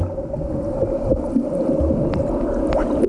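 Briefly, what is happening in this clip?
Sea water heard from a camera held underwater: muffled gurgling and rushing with a steady low hum and scattered clicks.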